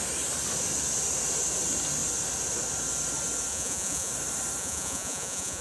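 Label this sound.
freight train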